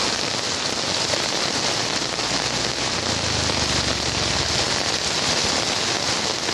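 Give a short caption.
Heavy tropical rain pouring steadily, hissing and splashing on a paved street that is running with water.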